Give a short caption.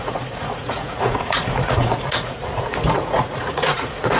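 Big Shot die-cutting machine hand-cranked, a plate sandwich with a circle die rolling through its rollers, with a low rumble and scattered clicks and knocks.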